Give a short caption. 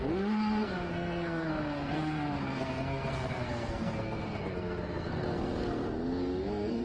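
Motocross bike engines, among them a Kawasaki KX65 two-stroke, revving up and down around the track.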